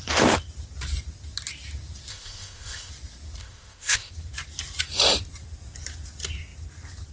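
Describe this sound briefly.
Aluminium foil trays and their lids crinkling and scraping as they are handled and the lids pressed on, in a few short bursts.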